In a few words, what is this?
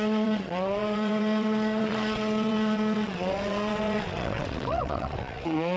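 motorbike engine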